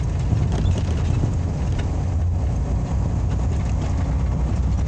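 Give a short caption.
Scania OmniLink CL94UB city bus heard from inside the cabin.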